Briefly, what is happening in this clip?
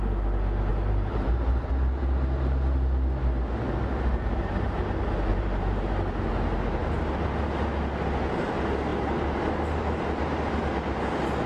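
New York City subway R160 train pulling out of the station.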